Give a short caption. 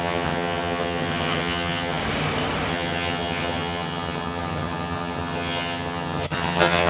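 Construction machinery running at a building renovation: a steady mechanical noise with a high whine that cuts out briefly a couple of times.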